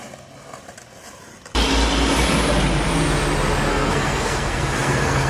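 Loud street traffic noise: a large vehicle's engine rumbling, with a high whine slowly falling in pitch. It starts abruptly about one and a half seconds in, after faint background noise.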